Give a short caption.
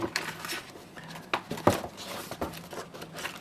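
A paper instruction booklet being picked up and its pages leafed through: soft paper rustling broken by a few short, sharp taps and flicks.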